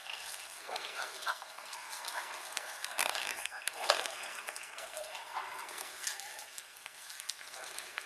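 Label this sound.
plastic bag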